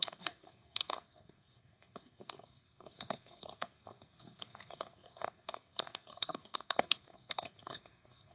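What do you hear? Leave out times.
A puppy chewing and pawing at a thin plastic water bottle: irregular crackles and crunches of the plastic, in clusters with short pauses between.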